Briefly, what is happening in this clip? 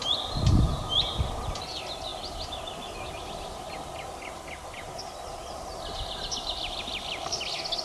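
Small songbirds singing repeated short trilled phrases over a steady faint background noise, with a few brief low thumps.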